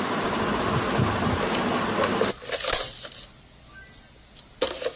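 Metal spoon stirring a thick milk mixture in a nonstick pan, with a few sharp knocks of the spoon against the pan. A steady hiss for the first two and a half seconds drops away suddenly.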